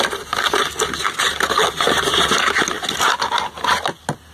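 Product packaging rustling and crackling as a boxed item is turned over in the hands: a run of irregular clicks and crinkles that stops about four seconds in.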